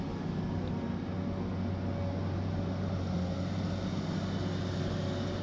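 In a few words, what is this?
wheel loader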